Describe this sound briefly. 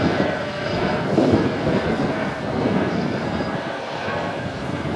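AS355 Ecureuil 2 twin-engine helicopter flying toward the listener.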